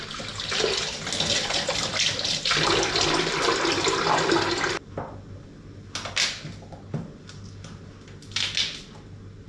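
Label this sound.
water tap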